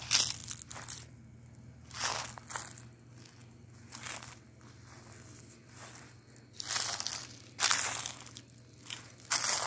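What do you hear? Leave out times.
A sneaker stepping on and crushing dry leaves on grass.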